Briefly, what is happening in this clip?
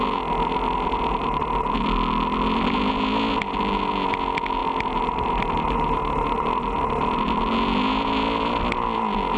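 Motocross dirt bike engine, heard loud and close from a camera on the bike, revving up and falling back over and over as the rider accelerates, shifts and backs off around the track.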